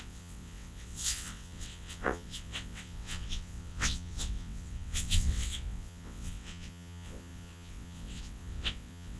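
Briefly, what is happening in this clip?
Marker pen drawing on a glass pane.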